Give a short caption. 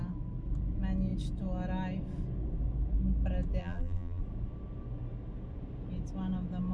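Car driving along a highway, heard from inside the cabin: a steady low rumble of engine and tyres on the road.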